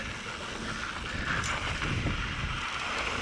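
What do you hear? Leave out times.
Electric mountain bike rolling down a dirt singletrack trail: tyre rumble and frame rattle over the rough ground, with wind buffeting the action camera's microphone.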